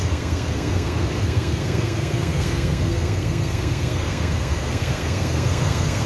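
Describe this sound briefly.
Busy city road traffic: a steady low rumble of engines and tyres from cars, buses and motorbikes.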